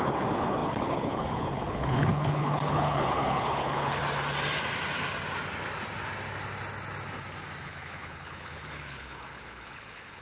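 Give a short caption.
Truck engine running as it tows a jon boat across the ground, fading as it moves away and growing louder again as it comes back.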